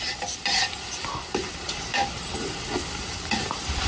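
Metal ladle stirring chicken in a large metal cooking pot over a wood fire, with a faint sizzle and a few sharp knocks and scrapes of the ladle against the pot.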